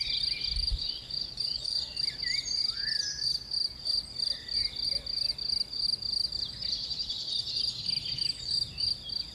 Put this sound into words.
Soundscapes > Nature
Forest clearing during spring #2 with crickets in the foreground + birds in the bg
#0:58 plane overhead